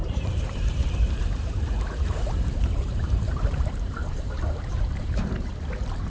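Wind rumbling on the microphone over choppy water, with small waves lapping against the boat's hull.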